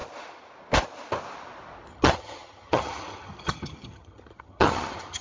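Handgun shots fired in an uneven string during an IDPA stage, about ten in all, several in quick pairs, each followed by a short echoing tail.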